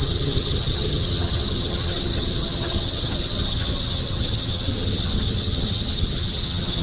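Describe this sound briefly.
Steady, unbroken high-pitched chorus of insects.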